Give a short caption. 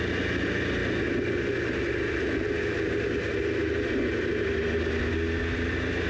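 Triumph Daytona 955i's inline three-cylinder engine running at a steady cruise, its pitch shifting slightly a few times, over a steady rush of wind at the bike.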